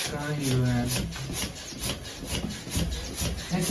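Hand-held plastic balloon pump being worked in quick strokes, a short rasping rush of air on each stroke, about three to four a second, as it inflates a latex balloon.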